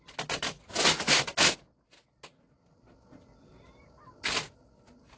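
Sheet of vinyl wrap film rustling as it is lifted and stretched over a car hood: a cluster of rustles from about half a second to one and a half seconds in and one more near the end.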